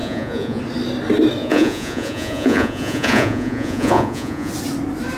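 Several sharp knocks and clatters of kitchenware being handled and set down, about five of them spread over a few seconds.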